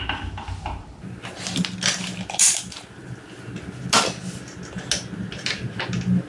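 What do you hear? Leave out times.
Irregular clicks and knocks of parts being handled and fitted onto an outboard motor's linkage by hand.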